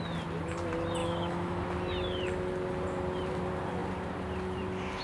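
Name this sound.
songbird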